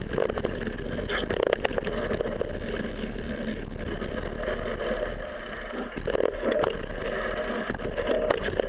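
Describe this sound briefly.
Mountain bike descending fast over a leaf-covered dirt trail, heard through a camera mounted on the bike.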